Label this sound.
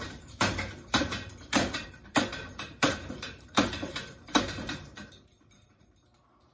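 hammer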